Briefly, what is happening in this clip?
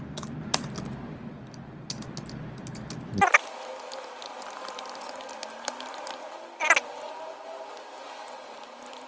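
Scattered keystrokes on a computer keyboard, typing at an irregular pace.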